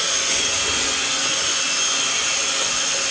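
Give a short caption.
Small electric hand mixer running steadily at top speed, its beaters churning a stiff, gummy bread dough, with a constant high whine over the motor noise. The little mixer is labouring at its limit against six cups of flour.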